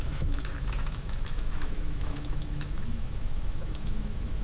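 Light, irregular clicking of a computer mouse and keyboard: a dozen or so separate clicks at uneven spacing.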